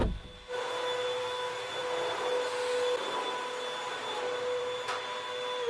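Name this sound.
vacuum cleaner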